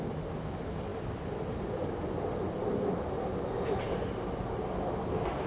Ascolto il tuo cuore, città. I listen to your heart, city. Several chapters **SCROLL DOWN FOR ALL RECORDINGS** - Terrace late December round 2 p.m. and barking Lucy in the time of COVID19
"Terrace late December round 2 p.m. and barking Lucy in the time of COVID19" Soundscape
Chapter CLXXXIII of Ascolto il tuo cuore, città. I listen to your heart, city
Tuesday December 28th 2021. Fixed position on an internal terrace at San Salvario district Turin, About one year and four months after emergency disposition due to the epidemic of COVID19.
Start at 2:20 p.m. end at 2:57 p.m. duration of recording 36'55''.
Torino, Piemonte, Italia, 28 December 2021